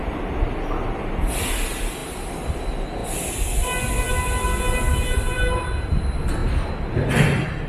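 Seoul Line 9 subway train standing at a platform behind screen doors, over a low rumble. Compressed air hisses about one and a half seconds in, and a steady multi-note tone sounds for about two and a half seconds from around the middle. A second short burst of hiss comes near the end.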